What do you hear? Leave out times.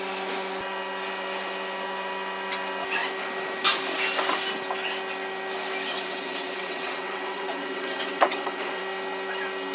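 Gravity-feed compressed-air spray gun hissing as finish is sprayed.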